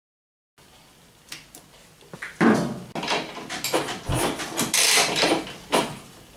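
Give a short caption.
Yamaha YZ250F single-cylinder four-stroke dirt bike engine being hot-started by kickstarter, with the hot-start knob pulled and the choke closed.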